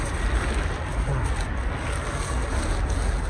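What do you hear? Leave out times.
Rustling and crackling of tent fabric and camping gear being handled and packed.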